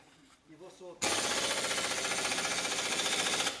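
Pneumatic impact wrench hammering on a bolt at the car's wheel in one loud, fast-rattling burst of about two and a half seconds that starts suddenly about a second in.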